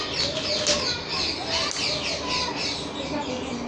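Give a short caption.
Birds chirping in quick, repeated high chirps that go on throughout.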